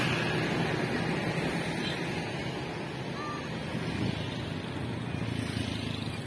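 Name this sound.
bus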